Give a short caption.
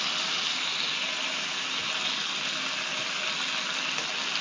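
Bacon sizzling steadily in a non-stick frying pan over a portable butane camping stove, with a few soft knocks of the pan and tongs.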